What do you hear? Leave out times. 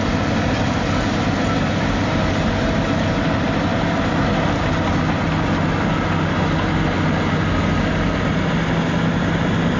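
Heavy diesel engine of earthmoving machinery running steadily at a constant speed.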